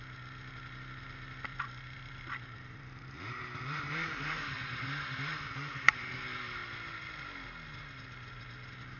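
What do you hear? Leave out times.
Snowmobile engine running through deep powder.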